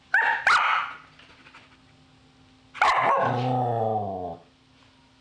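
Samoyed giving two quick, short barks, then about two and a half seconds in one longer drawn-out call, about a second and a half long, that falls in pitch.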